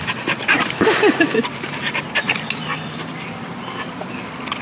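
A dog panting in quick breaths, with a few short whines about a second in; the panting dies down after about two seconds.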